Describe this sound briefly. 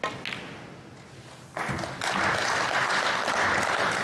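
Snooker balls clicking: a cue striking the cue ball and balls knocking together.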